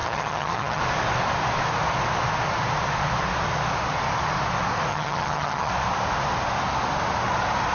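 Steady rushing of a small stream's flowing water, with a few faint high chirps now and then.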